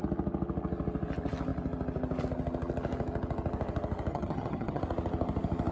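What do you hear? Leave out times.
Helicopter flying low overhead and nearby.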